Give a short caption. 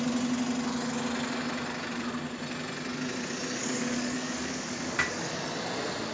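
A red single-decker bus's engine running with a steady drone beside the camera.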